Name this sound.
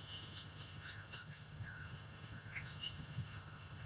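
insects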